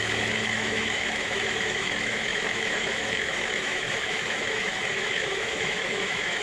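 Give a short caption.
Electric milk frother with a stainless-steel jug running steadily, its motor whirring as it heats and froths milk for a latte macchiato.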